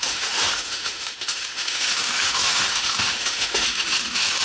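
Plastic-and-paper wrapper of a pack of parchment paper being torn open and crinkled by hand: a sharp rip about half a second in, then steady crinkling and rustling.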